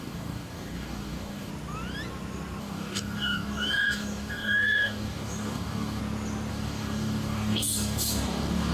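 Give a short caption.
Short, high, arched chirping calls in two groups of three.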